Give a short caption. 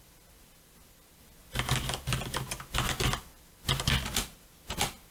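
Typing on a SteelSeries 6Gv2 mechanical keyboard with Cherry MX Black switches: quiet bursts of rapid keystrokes, each run of keys separated by short pauses.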